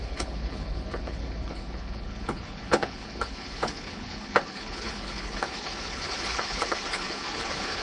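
Rain on a caravan roof, a steady hiss throughout, with scattered sharp clicks and taps from hand work on 12-volt wiring terminals; the loudest clicks come about three and four and a half seconds in.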